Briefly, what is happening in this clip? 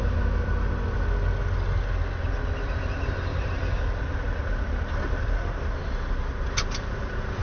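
Volvo semi-truck's engine running with road noise, heard inside the cab as a steady low rumble.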